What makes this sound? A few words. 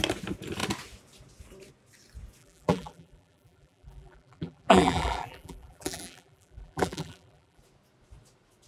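metal wire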